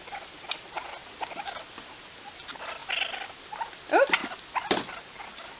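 Baby raccoons making soft cries while nursing from a bottle, among small clicks and scuffles, with two short rise-and-fall cries about four seconds in that are the loudest sounds.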